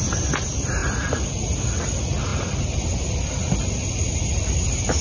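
A steady, high-pitched insect chorus in summer woodland, with a few soft footsteps on the path and low wind rumble on the microphone.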